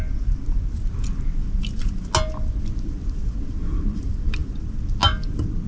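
Baked beans being tipped from a tin can into a ceramic mug, the thick beans slopping out slowly while the tin knocks against the mug about three times in sharp clinks, the first two leaving a brief ringing note from the mug.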